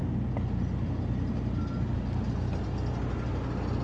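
An engine running steadily at constant speed: an even, low hum.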